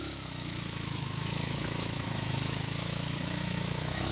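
Vehicle engine running steadily under a continuous rushing hiss of road and wind noise, as heard riding aboard.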